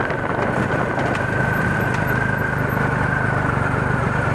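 Motorcycle engine running steadily at low road speed, heard from the bike itself, with a steady high whine over it.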